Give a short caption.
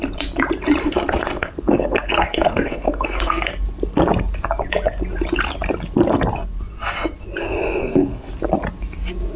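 A person eating and drinking: wet chewing, squishing and slurping, with many sharp mouth clicks.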